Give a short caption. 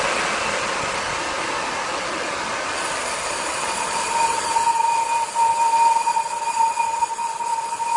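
Horizontal band sawmill's blade cutting lengthwise through a large log, a steady machine noise.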